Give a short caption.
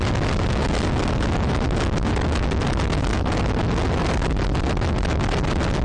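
Steady loud wind rush buffeting the microphone of a moving motorcycle, with the motorcycle's engine running underneath at road speed.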